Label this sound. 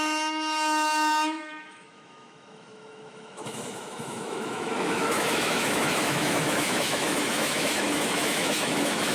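freight train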